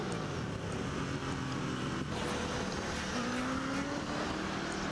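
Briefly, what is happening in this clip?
Ducati 848 Evo's V-twin engine pulling hard under way.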